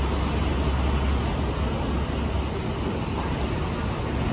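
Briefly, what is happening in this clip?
MTA R127 refuse (garbage) work train approaching on elevated track: a steady rumble of wheels and motors on the rails.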